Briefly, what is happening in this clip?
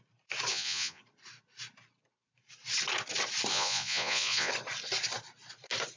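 Paper and book handling: a card and the book's pages and cover rustling and rubbing in irregular bursts.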